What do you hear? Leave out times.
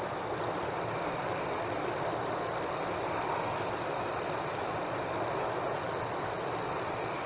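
Night chorus of frogs and insects.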